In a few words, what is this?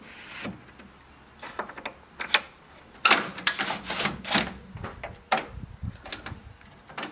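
train carriage fittings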